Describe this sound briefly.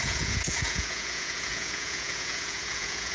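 Screwdriver and metal parts of a Riso duplicator clicking and knocking as parts are fastened: about ten scattered sharp clicks.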